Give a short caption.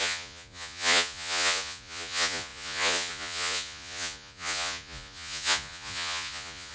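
Hands pulling apart and handling a strip of ceramic fiber blanket: soft, irregular rustling and tearing in short scratchy bursts.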